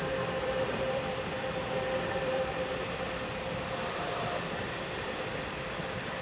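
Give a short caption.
Taiwan Railways passenger train running past at close range.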